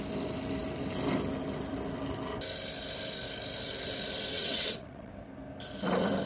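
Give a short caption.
Wood being worked on a turning lathe: a continuous rasping scrape of tool on wood over the machine's steady hum.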